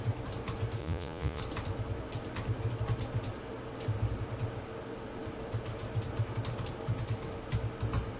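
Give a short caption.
Typing on a computer keyboard: irregular runs of key clicks, over a faint steady electrical hum.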